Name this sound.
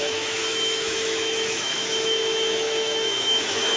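vacuum cleaner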